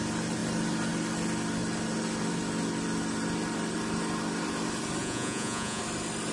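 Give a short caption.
Automatic CNC wood-turning lathe running: a steady motor hum with a high hiss over it.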